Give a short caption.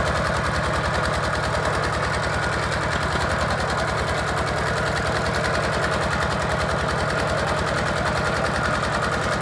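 Kubota two-wheel walking tractor's single-cylinder diesel engine running steadily under load, with a fast, even chugging as it pulls a loaded trailer through flooded mud.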